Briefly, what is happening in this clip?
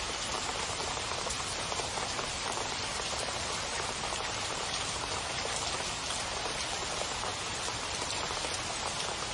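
Steady rain, an even dense hiss of many falling drops.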